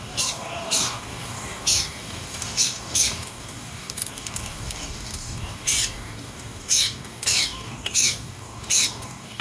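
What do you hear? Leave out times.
Birds calling.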